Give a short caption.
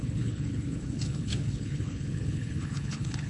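A curved machete knife cutting into a green coconut's husk and soft shell, giving scattered light clicks and scrapes, over a steady low rumble.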